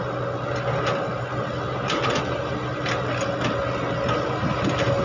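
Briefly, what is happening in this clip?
Caterpillar hydraulic excavator's diesel engine running steadily as it digs, with several sharp metallic clicks and clanks from the bucket and arm linkage scattered through.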